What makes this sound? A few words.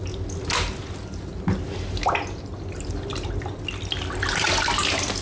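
water splashing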